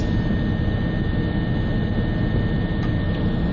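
Steady low rumble in a pickup's cab with two faint clicks, one about two and a half seconds in and one near the end, while the glow plugs of a 1989 Chevy 3500's 6.2 diesel cycle before a cold start; the engine is not yet running.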